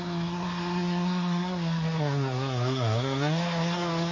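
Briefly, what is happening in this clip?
Dodge Ram's Cummins inline-six turbodiesel pulling hard at full throttle against a pulling sled.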